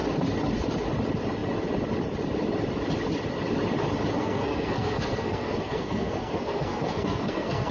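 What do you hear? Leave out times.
Passenger train running at speed, heard at an open coach window: a steady rumble of wheels on the rails, with scattered clacks over rail joints.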